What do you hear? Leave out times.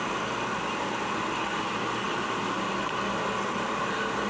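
Small electric motor of a homemade model boat running with a steady hum, heard as playback through a screen's speaker.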